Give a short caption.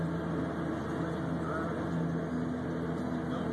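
Snowcat grooming a ski run: its diesel engine runs with a steady, even drone under load, with the rear tiller churning snow.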